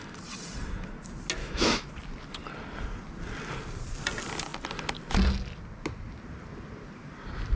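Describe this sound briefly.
Archery shot on a 3D course: a few knocks and clicks.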